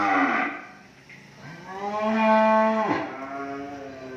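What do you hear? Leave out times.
Cattle mooing: two long moos.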